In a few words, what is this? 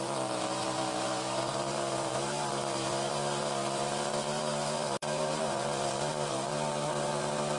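chainsaw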